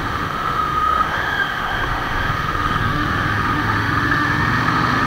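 Motorcycle running at riding speed, heard from on the bike with road and wind noise. A deeper, steady engine hum comes in about three seconds in.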